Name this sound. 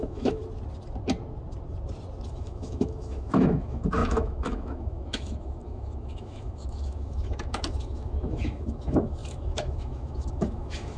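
hand tools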